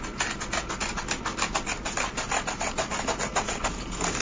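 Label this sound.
scissors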